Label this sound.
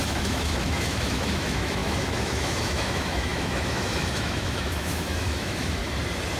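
freight train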